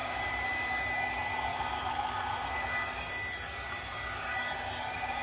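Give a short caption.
Handheld electric blow dryer running steadily, with a constant high whine over its airflow, which swells and fades slightly as it is moved over wet acrylic paint to blow it across a canvas.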